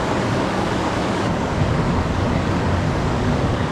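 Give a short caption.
Mountain stream rushing steadily, running full after the previous day's rain.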